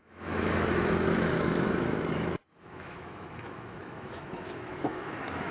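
Road traffic noise, mostly motorcycle engines, loud and close at first and cut off abruptly twice. After the second break the traffic is quieter and slowly grows louder, with a single sharp click near the end.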